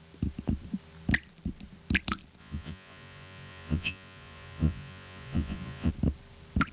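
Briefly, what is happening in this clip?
Water splashing and dripping in irregular small plops and slaps, a few louder than the rest.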